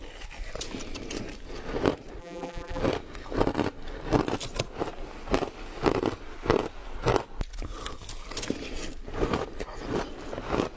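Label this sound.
chewing ice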